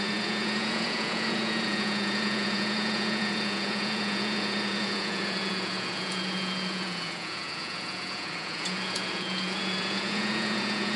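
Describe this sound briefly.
Mobile crane's engine running at raised revs.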